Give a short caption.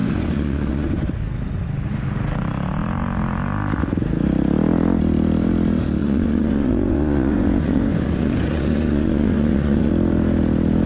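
Dirt bike engine ridden hard on a trail, revving up and dropping back over and over as the rider works the throttle and gears.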